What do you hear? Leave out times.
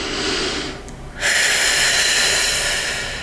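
A woman breathing deeply.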